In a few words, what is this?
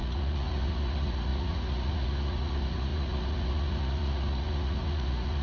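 hard drive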